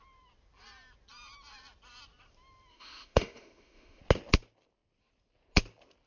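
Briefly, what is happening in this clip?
Geese honking as flocks pass overhead, many short calls overlapping.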